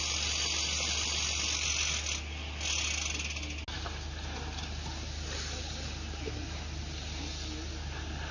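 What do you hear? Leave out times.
Construction-site noise.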